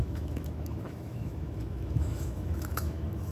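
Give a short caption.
A dog chewing a raw carrot.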